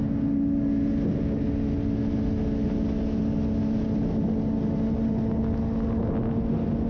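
Sport motorcycle's engine droning at a steady pitch while cruising at highway speed, heard from the saddle, with a constant rush of wind and road noise.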